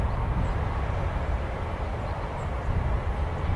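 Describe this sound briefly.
Distant jet airliner at takeoff power, heard as a faint, steady rumble as it rolls and lifts off, with wind buffeting the microphone and a few faint bird chirps.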